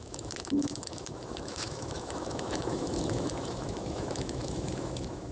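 Dry brushwood fire burning with a steady low rumble and sharp crackles and pops from the twigs, the loudest pop about half a second in.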